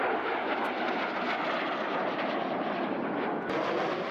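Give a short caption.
Jet aircraft flying past overhead.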